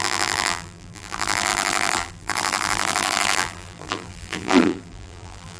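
Handheld electric percussion adjusting instrument firing three bursts of rapid taps, about a dozen a second, each burst about a second long. About a second before the end comes one loud thump, the loudest sound.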